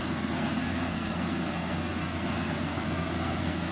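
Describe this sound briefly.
Heavy diesel road-construction machinery running steadily, a constant low engine drone whose pitch shifts a few times.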